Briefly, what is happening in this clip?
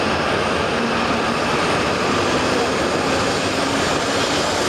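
Tohoku Shinkansen Hayabusa train pulling out of the station and accelerating past the platform: a steady rush of wheel and running noise.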